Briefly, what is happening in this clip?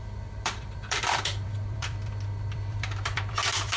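Plastic clicks and rattles of a D'cobra M-AK47L spring airsoft AK-47 as its curved magazine is fitted and the gun is handled.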